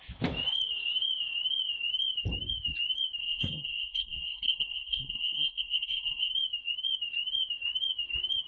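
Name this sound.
car alarm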